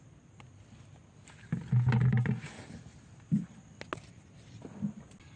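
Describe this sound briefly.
Irregular rustles and soft thumps from handling tomato plants and picking the fruit.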